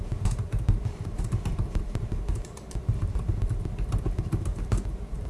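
Keystrokes on a computer keyboard: irregular runs of quick clicks as code is typed.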